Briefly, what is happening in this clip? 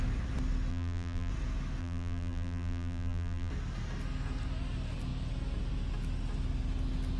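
Passenger ferry under way, its engines running with a steady low drone over an even rushing hiss of water.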